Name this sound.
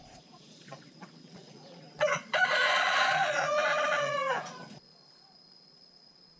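rooster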